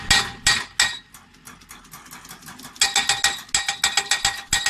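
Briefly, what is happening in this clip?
Pile driver hammer striking a steel post, each blow ringing.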